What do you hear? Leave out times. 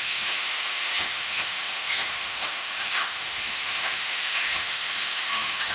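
Chicken, carrots and baby portobello mushrooms sizzling in a wok on high heat, with a steady hiss and now and then the short clack of a utensil stirring against the wok.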